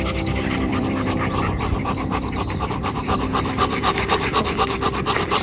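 Bernese mountain dog panting close up, a quick even rhythm of several breaths a second.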